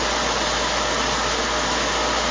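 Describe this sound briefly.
Steady background hiss with a low hum underneath and no distinct sounds.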